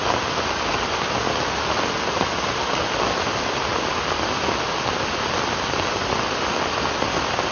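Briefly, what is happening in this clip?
Heavy rain pouring, with rainwater rushing down stone steps in a steady dense hiss.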